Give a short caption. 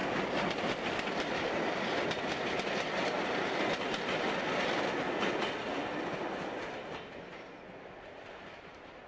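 Class 37 diesel locomotive, with its English Electric V12 engine, approaching and passing close while hauling passenger coaches. The sound builds steadily.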